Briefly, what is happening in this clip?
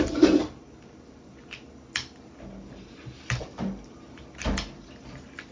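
A small plastic lighter handled and clicked in the hands: a scattered series of sharp clicks and taps.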